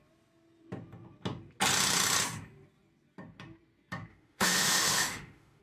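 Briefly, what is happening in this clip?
Cordless impact wrench hammering the wheel's lug bolts tight on a Volkswagen Beetle as a new tyre is fitted.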